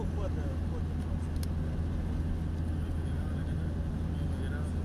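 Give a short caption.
Motorcycle engine running at a steady cruise, a constant low hum with wind and road noise over it.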